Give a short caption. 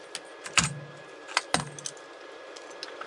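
Scattered metallic clicks, taps and clinks of a hand tool and small parts as an Allen key works the ignition coil screws out of a Poulan 2150 chainsaw.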